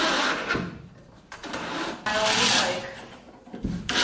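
Cordless drill driving screws into a wooden roof truss to fix a light fixture in place, in short runs with pauses between them.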